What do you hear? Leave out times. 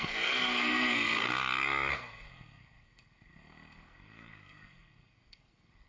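Enduro dirt bike revving up as it passes close by.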